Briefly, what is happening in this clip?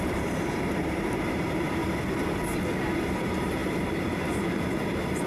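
Cabin noise of a Boeing 737-800 taxiing, heard from a seat beside the wing: its CFM56-7B turbofan engines run at taxi thrust under a steady rumble with several held tones.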